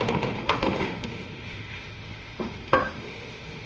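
Chicken, potato and onion filling sizzling in a stainless steel pan while a wooden spoon stirs and scrapes it. The spoon clatters most in the first second, with a few sharper knocks on the pan later.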